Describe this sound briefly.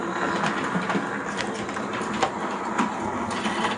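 Brass 7mm-scale model Duchess steam locomotive running on the layout track, its electric motor and gears whirring with irregular clicking.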